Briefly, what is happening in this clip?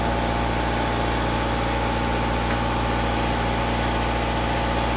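A boat's engine running steadily, heard from inside the cabin: an even hum with several steady tones that does not change.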